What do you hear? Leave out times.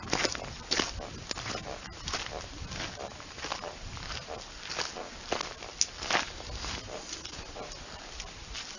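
Footsteps of people walking, a run of irregular steps, over a thin steady high-pitched whine.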